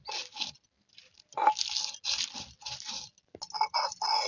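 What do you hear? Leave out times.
Dried red chillies being crushed and ground on a stone slab (sil-batta) with a stone roller: repeated gritty crunching and scraping strokes of stone over the dry pods.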